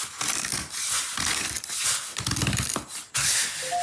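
Red plastic Spin Doctor tile leveling cap being twisted by hand down its threaded post over the tile joint, giving irregular plastic clicks and scrapes against the tile, with a short squeak near the end. Tightening it draws the lower tile edges up level with the neighbouring tile.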